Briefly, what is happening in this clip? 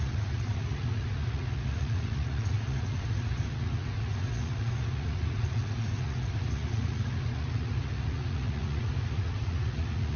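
A steady low mechanical hum.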